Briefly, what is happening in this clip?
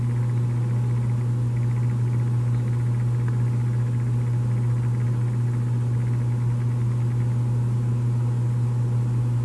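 A steady low hum with a faint hiss above it.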